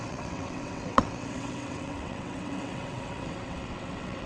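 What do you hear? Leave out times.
Kobelco excavator running steadily as it digs into a rocky hillside.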